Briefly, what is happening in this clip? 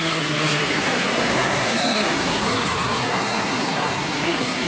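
A group of Honda cadet karts with small four-stroke engines passing at speed, a steady high-revving engine note.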